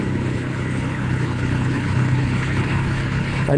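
Quad bike (ATV) engine running at a steady speed, an even, low-pitched hum.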